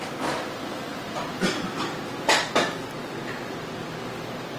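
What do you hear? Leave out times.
Steady hum of fans in a small treatment room.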